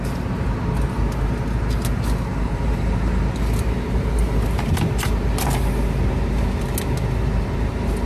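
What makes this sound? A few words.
coins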